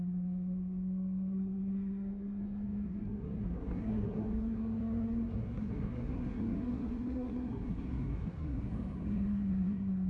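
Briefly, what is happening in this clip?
Honda Civic Type R EP3's 2.0-litre four-cylinder engine, heard from inside the cabin at track speed over a steady low drone.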